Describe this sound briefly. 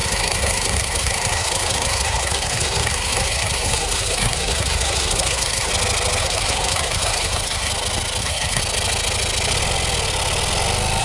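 1978 Fiat 126 650's air-cooled two-cylinder engine idling steadily with its rocker cover off, so the rocker arms and valves are heard working in the open.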